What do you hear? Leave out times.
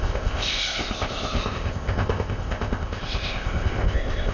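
Steam traction engine running under load, its exhaust beating fast and steady as it drives a flat belt.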